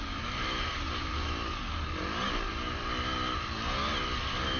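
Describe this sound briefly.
A 250 cc four-stroke motocross bike's engine, heard from on board, revving up and falling back again and again as it is ridden round a dirt track, under steady wind noise on the microphone.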